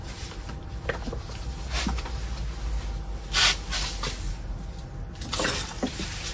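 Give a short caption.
Scattered light clicks, knocks and rustling as gloved hands work around an electric scooter's battery pack and wiring in its open deck.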